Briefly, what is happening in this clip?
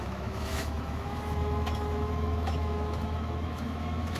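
Diesel farm tractor engine running steadily as it drives.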